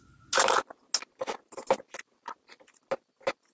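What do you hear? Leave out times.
Small paper sweetener packets being handled: scattered light clicks, taps and rustles.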